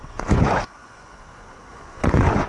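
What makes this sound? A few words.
sea water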